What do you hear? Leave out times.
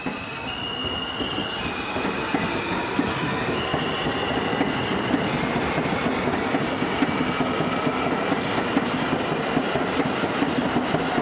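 R160 subway train pulling out of the station and accelerating past.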